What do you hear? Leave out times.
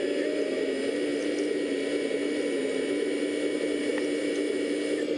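Electric drive motors and gearing of 1/14-scale RC construction models running, giving a steady mechanical hum and whine.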